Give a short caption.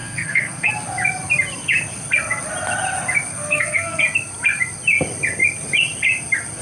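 Wild birds chirping: many short, sharp chirps in quick succession, with softer chattering calls in patches and a steady high hiss underneath.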